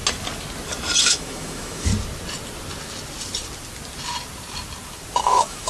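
Metal mess tin and its wire bail handle clinking and scraping as the lid, loaded with burning charcoal, is lifted off and handled with a gloved hand; a dull thud about one and a half seconds in, and a short ringing metal clink near the end.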